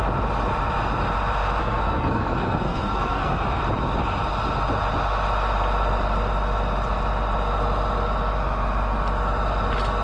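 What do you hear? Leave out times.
A 4,000 PSI tow-behind sewer jetter's engine and high-pressure pump running steadily under load while jetting a grease-clogged sewer line.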